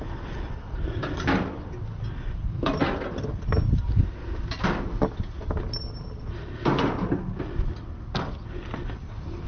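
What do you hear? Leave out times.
Pieces of scrap metal being tossed by hand onto a scrap pile.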